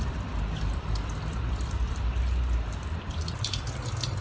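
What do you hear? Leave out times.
Thin stream of water running from a mosque ablution-fountain tap, splashing steadily onto the stone basin.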